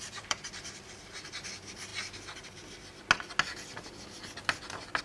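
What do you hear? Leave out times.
Chalk writing on a chalkboard: faint scratching broken by sharp, irregular taps as the chalk strikes the board, about nine in all. A faint steady hum lies underneath.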